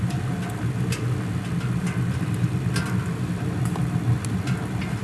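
Split firewood burning in a G-Stove Heat View wood stove, crackling with scattered irregular pops over a steady low rumble.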